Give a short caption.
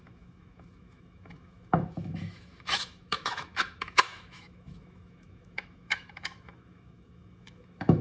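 Sharp clicks and snaps of a pistol with a weapon light being pushed into and drawn from a hard plastic light-bearing holster, in three bursts, testing the retention just set at the adjustment screw. Between them come a few dull knocks of the gear on a wooden tabletop.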